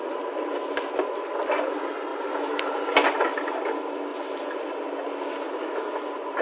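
JCB 3DX backhoe loader running and working, a steady machine hum with a handful of scattered sharp knocks as the bucket digs and drops soil, the loudest about three seconds in.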